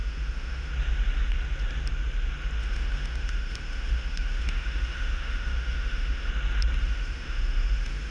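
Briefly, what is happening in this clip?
Honda Tornado 250 motorcycle's single-cylinder four-stroke engine running at a steady cruise, mixed with wind and road noise on a bike-mounted camera.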